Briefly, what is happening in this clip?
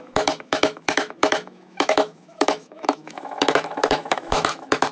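Wooden mallet hammering a chisel into a pine board, chopping out the waste of a notched joint. Quick runs of sharp knocks come with short pauses between them as chips split away.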